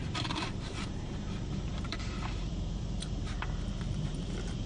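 A few short clicks and taps of a plastic fork against a foam takeout container during eating, a cluster in the first second and a sharp one about two seconds in, over the steady low hum of a car idling.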